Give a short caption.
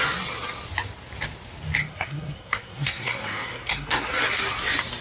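Thin plastic cheese-stick wrapper crinkling in the fingers as it is picked and pulled open: a scattered string of sharp, irregular crackles with soft rustling between them.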